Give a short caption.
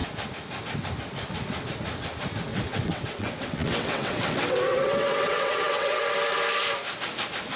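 South Australian Railways 520-class 4-8-4 steam locomotive No. 520 running with its train, a steady noise with rapid even beats from the moving train.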